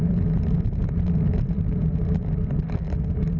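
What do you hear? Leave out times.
A vehicle engine running at a steady speed: a constant drone that holds the same pitch throughout, over road and wind noise.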